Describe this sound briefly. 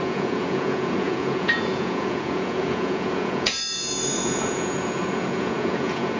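Sledgehammer blows on a handled top tool held against red-hot steel on an anvil.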